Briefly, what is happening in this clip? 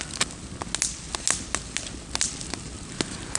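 Wood campfire crackling.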